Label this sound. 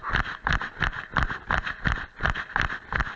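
footsteps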